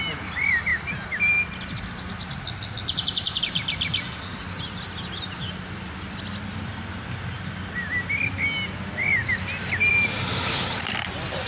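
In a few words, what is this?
bird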